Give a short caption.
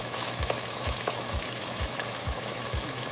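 Pork belly in reduced coconut-milk sauce sizzling and crackling in a nonstick pot while a spatula stirs it. The coconut milk has cooked down until its oil and the pork fat have separated, so the meat is frying in its own rendered fat.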